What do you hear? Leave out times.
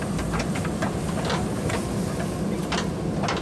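JCB backhoe loader's diesel engine running steadily under load as its rear bucket digs into hillside soil and rock, with scattered sharp knocks and clatters of the bucket striking stones.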